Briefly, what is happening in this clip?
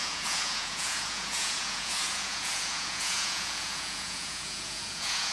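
Water spray jets hissing inside a running stainless-steel crate washing machine.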